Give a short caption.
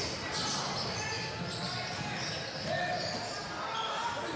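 The echoing sound of a youth basketball game in a large gym: voices of spectators and players calling out over one another, with a basketball dribbling on the hardwood court.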